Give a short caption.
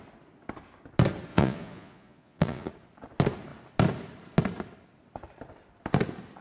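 Fireworks going off.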